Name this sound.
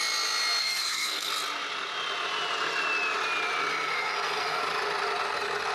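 chop saw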